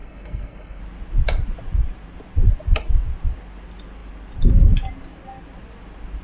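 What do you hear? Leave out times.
Computer mouse clicking: irregular single sharp clicks, with several dull low thumps.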